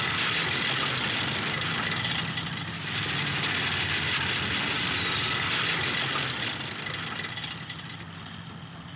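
Diesel engines of 2S1 self-propelled howitzers running as the tracked vehicles drive. The sound is steady, then dips a little. Near the end it gives way to a deeper engine hum with a steady high whine over it.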